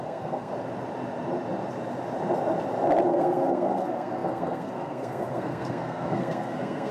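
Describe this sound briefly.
Kintetsu 9020 series electric train (Mitsubishi IGBT-VVVF) heard from inside the car while running at speed.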